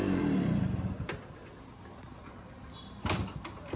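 Two sharp clunks near the end, about a second apart, typical of a Yamaha RX100's kick-starter being kicked over with the choke pulled and the fuel tap on; no engine running is heard. A voice trails off in the first second.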